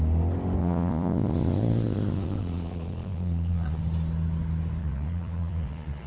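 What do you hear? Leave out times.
A motor vehicle's engine running close by.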